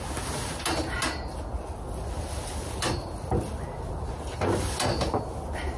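Metal hay ring feeder clanking as it is lifted and tipped up on its side: several sharp knocks of its steel bars over a few seconds.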